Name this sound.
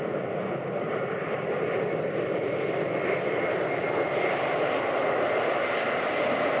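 jet engine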